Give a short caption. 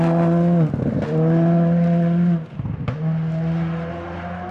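Rally cars, among them a Volvo saloon and a Škoda Fabia, passing flat out on a gravel stage. The engines rev high and drop back again and again with each gear change and lift, mixed with the hiss of tyres on loose gravel.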